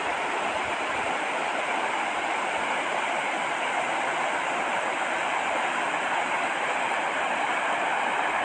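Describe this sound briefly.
Mountain river rushing over rocks in its rapids: a steady, even hiss of running water.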